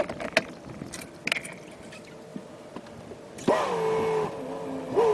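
Mercury Black Max 175 hp V6 two-stroke outboard, quiet at first with a few faint clicks. A little past halfway it is throttled up suddenly, its pitch jumping up and settling. Another short rev follows, and the note wavers near the end.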